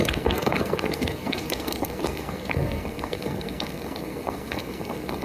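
Pasta water boiling in a saucepan with pastina in it: bubbles popping in quick, irregular little clicks that thin out and get quieter after about two seconds.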